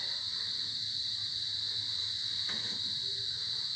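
Steady, high-pitched insect trilling that goes on without a break.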